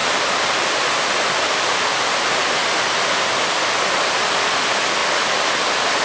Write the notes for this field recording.
Waterfalls and stream, Zoom H2n MS+ XY